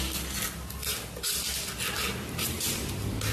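A snap-off utility knife blade shaving expanded polystyrene foam, a few faint scratchy strokes in a row as the edge is pared down to a slope.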